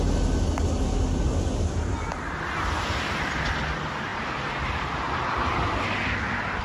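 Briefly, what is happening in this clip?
Freight train passing close.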